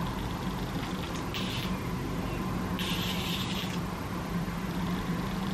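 USB rechargeable electric arc candle lighter firing at a tealight wick: two short, faint, high buzzes, the second longer, about a second and a half apart, over a low steady hum.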